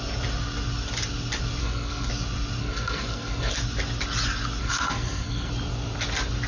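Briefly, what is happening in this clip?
Scattered faint clicks and scrapes of a metal dental instrument against permanent metal grills as they are worked off the teeth.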